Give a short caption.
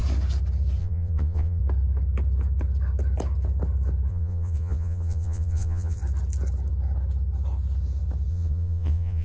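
Jeep TJ engine idling with a steady low rumble, with scattered scuffs and clicks of footsteps scraping down sandstone rock over it.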